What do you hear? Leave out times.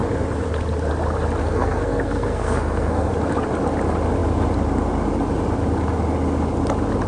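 Steady low engine drone of a river tug passing out on the water, with a few faint ticks over it.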